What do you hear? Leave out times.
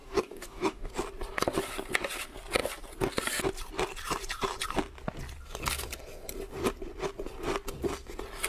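A metal spoon scraping and digging through frozen shaved blender ice in a clear plastic container, with crunching bites of the ice. It is a dense, continuous crackle with no pauses.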